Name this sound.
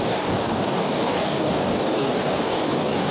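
river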